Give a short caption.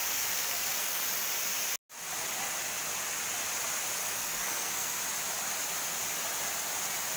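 Waterfall: the steady rush of water falling onto rocks.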